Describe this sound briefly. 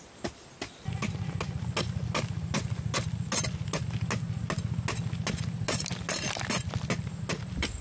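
A digging tool's blade chopping repeatedly into hard, dry earth.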